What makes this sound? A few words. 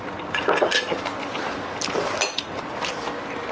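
tableware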